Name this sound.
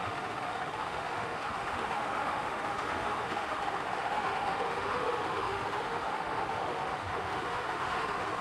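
outboard motor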